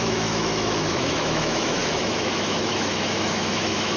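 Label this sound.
diesel engine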